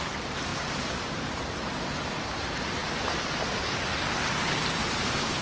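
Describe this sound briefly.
Steady rush of choppy water and wind on the microphone as a large flybridge motor yacht cruises past, its wake and engines blending into one even wash of noise.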